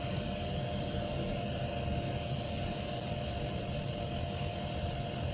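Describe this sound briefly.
A steady machine hum with a low rumble and a constant mid-pitched tone.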